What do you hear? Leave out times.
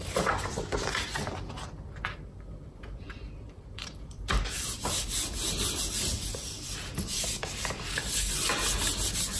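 A few soft handling rustles and taps as a sheet of paper goes onto a gel printing plate.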